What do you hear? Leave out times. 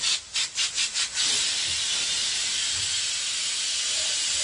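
Compressed air hissing from a paint spray gun on an air hose: a few short trigger bursts.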